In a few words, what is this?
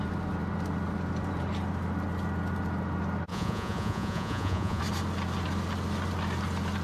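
tractor engine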